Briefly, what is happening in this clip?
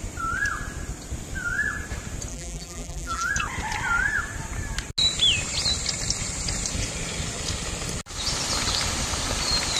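Birds calling.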